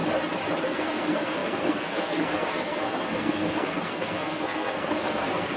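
Fast-flowing shallow stream rushing over rocks and a small ledge: a steady, unbroken rush of water.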